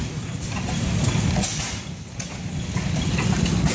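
Antique horizontal stationary engine running, its belted flywheel turning, with a steady low rumble and uneven clatter.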